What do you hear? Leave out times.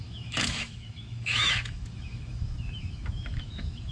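Scattered knocks and clanks from hand tools at a car's front wheel, about ten of them, a few in quick pairs, over a steady low outdoor hum.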